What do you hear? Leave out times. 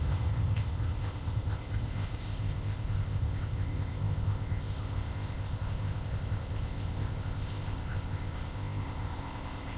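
Distant C30T-class steam locomotive approaching along the line.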